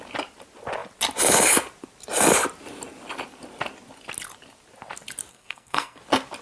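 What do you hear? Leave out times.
A person eating instant ramyeon noodles.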